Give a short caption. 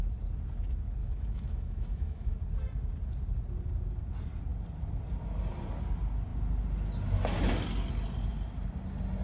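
Steady low road and engine rumble of a car driving slowly in traffic, with several other vehicles swishing past one after another.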